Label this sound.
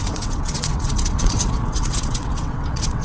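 kitten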